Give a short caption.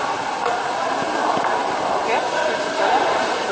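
Indoor swimming-pool hall background with indistinct voices of other people, and a few short sharp knocks.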